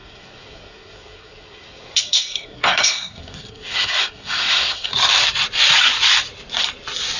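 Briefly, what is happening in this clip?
Metal spoon scraping and clinking in a ceramic bowl and spreading filling over dough on a wooden board.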